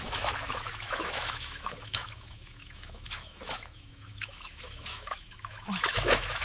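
Muddy pond water splashing and sloshing around a person sitting in the shallows, with a loud splash at the start and more splashing near the end; in between, quieter with a few short sharp splashes or drips.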